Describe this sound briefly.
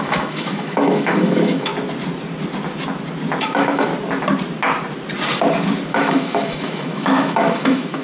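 Irregular clinks and knocks of small metal parts and hand tools being handled, sometimes several in quick succession.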